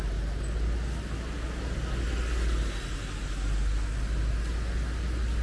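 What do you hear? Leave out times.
City street traffic.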